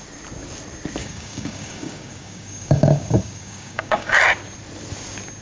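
Soft handling sounds on a kitchen counter over quiet room tone: a few low knocks about halfway through, then a click and a short scrape a moment later.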